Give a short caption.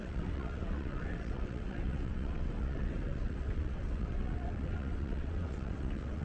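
City street ambience: a steady low rumble with indistinct voices.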